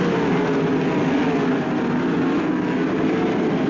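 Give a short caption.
A field of 410 winged sprint cars racing on a dirt oval, their 410-cubic-inch V8 engines running together at full noise, the pitch rising and falling as the cars go around the track.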